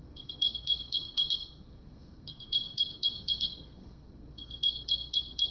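Apple AirPods Pro (2nd generation) charging case speaker playing its Find My locating sound. It sounds three bursts of rapid high-pitched chirps, each burst about a second long and about a second apart. The sound is a little higher pitched than an AirTag's.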